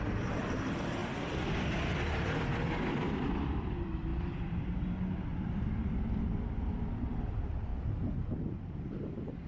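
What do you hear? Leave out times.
Road traffic on a multi-lane street: cars and trucks passing.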